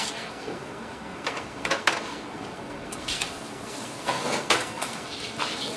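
Cleaver chopping through fried mantis shrimp onto a wooden chopping block: a run of irregular sharp knocks.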